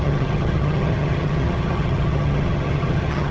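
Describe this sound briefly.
Bobcat MT100 mini skid steer's engine running steadily at an unchanging speed, with a few faint clicks.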